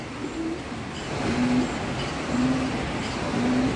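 Automatic lead edge feeder die-cutting machine running on a 5-ply corrugated board job, a steady mechanical din with a short low tone that repeats about once a second, in step with the machine's cycle of about 3900 sheets an hour.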